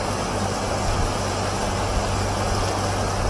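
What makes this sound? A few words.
room noise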